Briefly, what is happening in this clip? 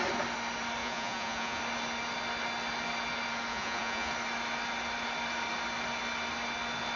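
Electric heat gun running with a steady blowing hum. A few short knocks, of tools set against the work, come through it.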